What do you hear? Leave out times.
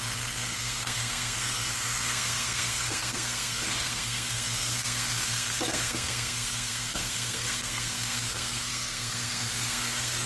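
Vegetables sizzling as they are stir-fried in a metal pan, with the utensil clicking and scraping against the pan now and then as they are stirred.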